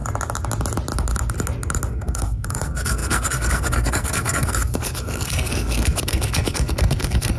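Fingernails scratching and tapping fast on a small hard wood-and-metal object held right at the microphone, a dense run of scrapes and clicks that gets busier in the second half.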